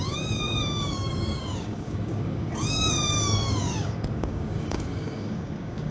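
Kitten meowing: two long, high calls, each rising, holding and then falling away, the second louder. A couple of faint sharp clicks follow near the end.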